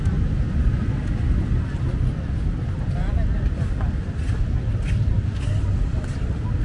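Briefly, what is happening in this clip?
Busy city street ambience: a steady low rumble of road traffic, with voices of passersby.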